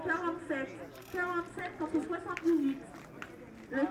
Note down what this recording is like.
A huge bowling competition, with a lot of old persons playing and kindly joking.